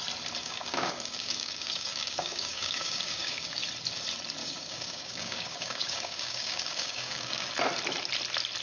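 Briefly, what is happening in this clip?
Caramel syrup with butter melting into it, bubbling and sizzling in a stainless steel saucepan over a gas flame.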